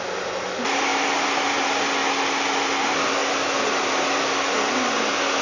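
Hand-held hair dryer with a diffuser attachment blowing steadily. About half a second in it gets louder and its hum rises in pitch, then it runs evenly.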